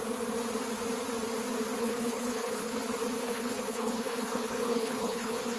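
Steady hum of a honeybee swarm in flight, many bees buzzing at once. The swarm is still airborne and unsettled, not yet clustered on a limb.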